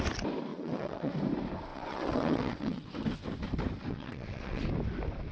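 Wind rushing over the microphone of a camera carried down a slope on a snowboard, buffeting unevenly, with the board scraping and chattering over the snow.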